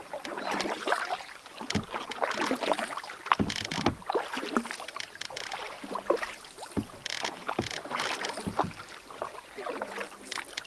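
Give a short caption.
Lake water splashing and slapping irregularly against the hull of a moving canoe as it is paddled through light chop.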